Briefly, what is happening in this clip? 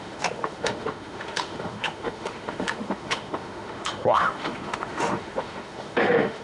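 Close-up mouth sounds of a person chewing octopus and sea snail: a steady run of short wet smacking clicks.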